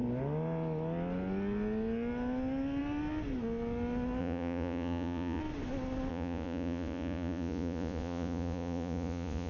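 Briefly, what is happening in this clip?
Suzuki GSX-R 750's inline-four engine heard from the rider's seat, revving up and down a few times as the bike pulls away.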